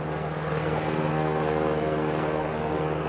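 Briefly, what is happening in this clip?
Single-engine light aircraft in flight.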